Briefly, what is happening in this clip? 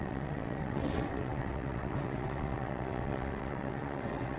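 Interior running sound of a Hi-Mo 330-700 diesel railcar under way: a steady drone from the underfloor diesel engine mixed with wheel-on-rail rumble.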